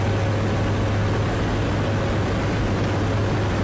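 Steady, loud cabin drone inside the cargo hold of a C-130J Super Hercules in flight. Its four Rolls-Royce AE 2100 turboprop engines and propellers give a strong low hum under an even rushing noise, unchanging throughout.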